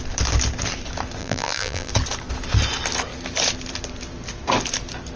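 Clear plastic shrink wrap crinkling and tearing as it is pulled off a trading-card hobby box, in irregular crackles with the loudest a little over a second in.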